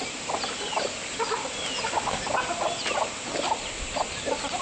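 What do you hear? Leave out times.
Chickens clucking throughout.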